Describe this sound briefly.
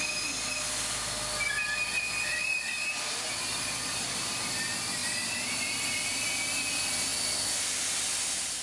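Trenitalia Minuetto multiple unit moving close by along the platform.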